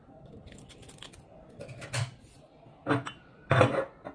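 Plastic-foil coffee sachet crinkling and being snipped open with scissors, then a ceramic cup and saucer set down on the table with a few loud knocks about three and four seconds in.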